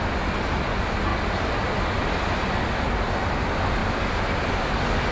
水門美堤河濱公園, Taipei city - Sound from highway
Sound from highway, Environmental sounds, Traffic Sound
Please turn up the volume a little
Binaural recordings, Sony PCM D100 + Soundman OKM II
Taipei City, 中山高速公路